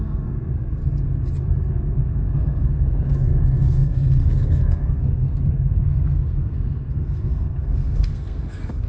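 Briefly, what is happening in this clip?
Steady engine and road rumble of a small Suzuki hatchback driving along, heard from inside the cabin, with a few faint rattles and clicks now and then.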